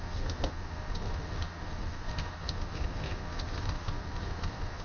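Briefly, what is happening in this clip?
Scattered small clicks and ticks of a raccoon feeding and handling food close to the camera, over a steady low electrical hum with a thin whine.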